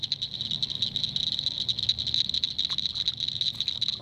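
Night chorus of frogs and insects: a steady, high-pitched, rapidly pulsing trill with a faint low hum beneath it.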